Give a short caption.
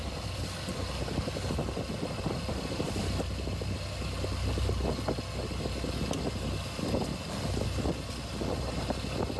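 A boat's engine running steadily, a loud low rumble heard from on deck.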